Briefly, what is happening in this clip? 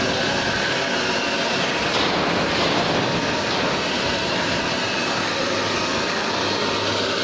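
Handheld angle grinder with an abrasive disc grinding steel, a steady grinding noise with a faint whine running through it.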